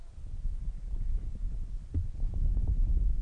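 Loud, uneven low rumble of wind buffeting the microphone, growing stronger in the second half.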